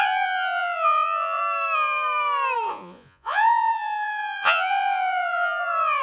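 A dog howling: two long howls, each held fairly steady and then sliding down in pitch at its end, the second starting about halfway through. A brief click sounds early in each howl.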